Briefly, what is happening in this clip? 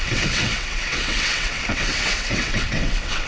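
Water rushing and splashing along the hull of a Lightning sailboat under way, a steady hiss broken by a few sharp knocks.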